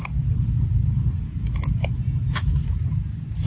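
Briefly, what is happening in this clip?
A macaque biting and chewing corn kernels off the cob close to the microphone: scattered wet crunches and clicks over a steady low rumble.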